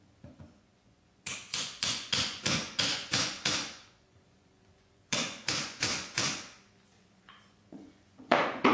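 A hammer taps the top of a steel flat-headed screwdriver wedged between fiber rush strands, packing the strands tight. About ten quick taps come first, then a pause, then a few more, with a couple of louder knocks near the end.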